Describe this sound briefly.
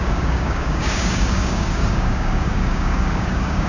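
Steady road traffic rumble.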